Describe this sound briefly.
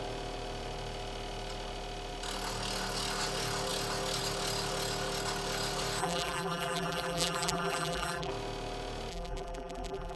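Bench grinder running steadily, with a chisel's edge pressed to the spinning wheel to grind in passes.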